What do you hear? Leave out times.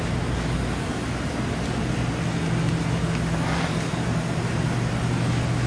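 Steady low hum over a constant hiss, unchanging throughout.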